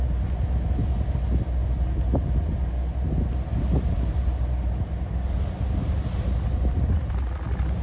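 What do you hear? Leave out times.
Wind buffeting the microphone over the steady low drone of a fishing boat running at speed.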